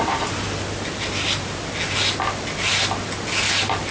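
Kitchen knife slicing an onion on a wooden cutting board: several quiet cutting strokes, spaced irregularly.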